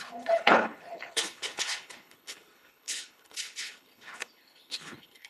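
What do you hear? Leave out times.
Hard-soled shoes walking on a concrete floor, a string of separate irregular steps.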